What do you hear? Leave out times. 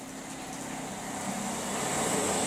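A CrossCountry Voyager diesel multiple unit passing close by at speed.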